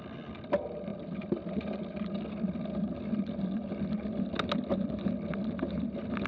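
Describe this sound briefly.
Cyclocross bike rattling over bumpy grass at race speed, with frequent small knocks and clicks over a steady rush of wind on the action camera's microphone.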